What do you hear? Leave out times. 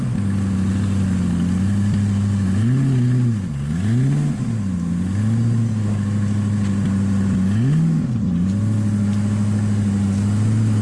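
Koenigsegg CC8S's supercharged V8 idling, blipped by the throttle several times into quick revs that rise and fall back to a steady idle.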